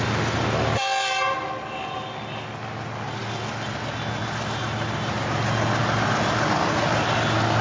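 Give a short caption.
GE ES43ACi diesel-electric locomotive's V12 GEVO engine chugging steadily under load as it hauls a freight train past.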